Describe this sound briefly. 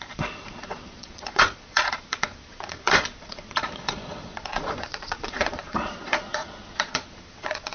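Irregular sharp clicks and scrapes of hands handling and prying at a PC CD-ROM drive's sheet-metal and plastic casing while working its cover loose.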